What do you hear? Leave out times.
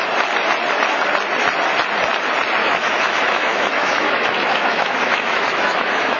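Large stadium crowd applauding: a dense, steady clatter of many hands clapping.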